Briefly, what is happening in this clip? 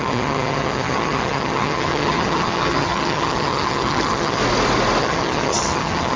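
Diesel engines of a CrossCountry Class 170 Turbostar running as the train rolls in along the platform, growing louder.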